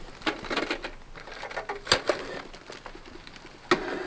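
Irregular clicks, knocks and plastic crinkling as a dial kitchen scale wrapped in a plastic bag is handled and pressed against a bicycle pedal and crank, with one sharp knock about two seconds in.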